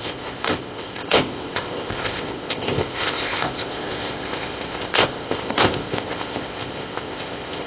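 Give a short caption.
Panini Mosaic basketball cards being flipped through by hand: faint sliding of card on card with a handful of short, sharp clicks as cards come off the stack.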